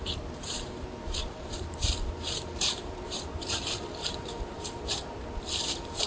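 A whitetail buck's hooves crunching and rustling dry fallen leaves in short, irregular bursts as it steps about on the forest floor.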